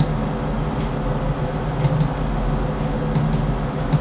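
Computer mouse clicking: four quick pairs of clicks spread over about four seconds, over a faint steady background hum.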